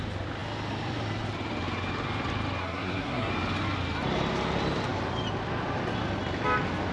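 Steady road traffic noise, with a short beep about six and a half seconds in.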